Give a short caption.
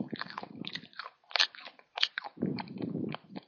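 Close-miked crunching and chewing of UFO candy, picked up by an earphone microphone held at the mouth.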